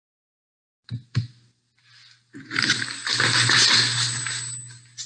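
Noise picked up by a webcam's microphone before a talk begins: two quick clicks about half a second in, then a steady low electrical hum under a couple of seconds of rustling.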